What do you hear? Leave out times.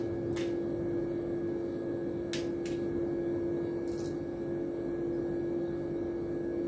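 A steady hum.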